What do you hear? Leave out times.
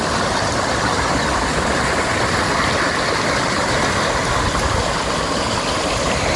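Creek water rushing over rock shelves in shallow rapids, a steady noise with no break.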